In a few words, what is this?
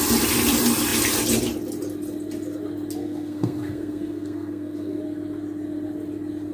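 water tap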